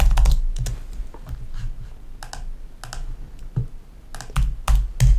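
Typing on a computer keyboard: a quick run of keystrokes, then scattered single key presses, the sharpest one near the end.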